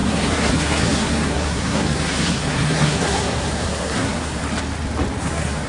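Suzuki outboard motor running steadily under way, its low even drone mixed with the rush of wake water and wind buffeting the microphone.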